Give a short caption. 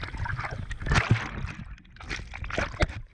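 Sea water splashing and sloshing against a camera held at the surface, with muffled gurgling as it dips under and comes back up. The splashes come irregularly, some sharp and close.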